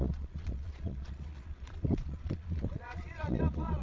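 Horse hooves clopping on hard ground in an irregular run of knocks, with a person's voice starting up about three seconds in.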